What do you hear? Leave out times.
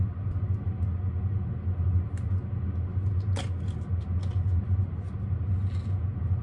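Steady low mechanical hum with a few light clicks of handling.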